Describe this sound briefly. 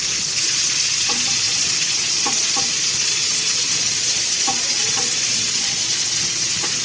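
Hot oil and leftover gravy sizzling in a frying pan.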